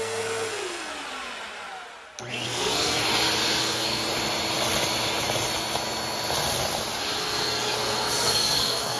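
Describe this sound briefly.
Bissell upright vacuum cleaner running steadily over a rug with a strong motor hum.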